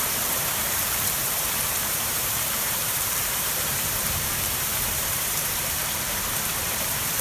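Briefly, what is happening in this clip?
Torrential rain pouring down in a steady, heavy downpour, hissing evenly on roofs, lawns and pavement.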